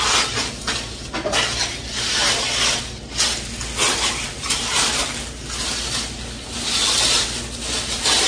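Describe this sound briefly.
Plastic packaging bag and white wrapping crinkling and rustling as a picture frame is unwrapped by hand, rising and falling unevenly with small sharp crackles throughout.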